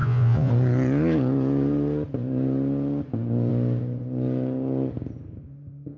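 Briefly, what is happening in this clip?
Rally cars at racing speed passing close by, three in turn. Each engine climbs and drops in pitch through quick gear changes, and its pitch swoops down as it goes past.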